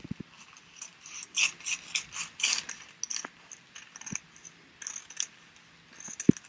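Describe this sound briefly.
Small scissors cutting through tissue paper: a quiet, irregular run of short snips and paper rustles.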